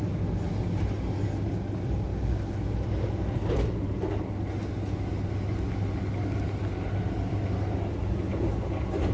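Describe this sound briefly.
Steady low rumble of an MTR K-Train running on the track, heard inside the passenger car.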